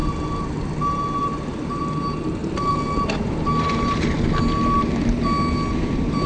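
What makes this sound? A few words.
backup alarm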